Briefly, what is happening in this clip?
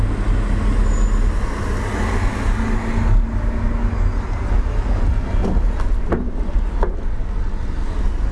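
Car engine and tyre road noise heard from inside the cabin while driving, a steady low rumble.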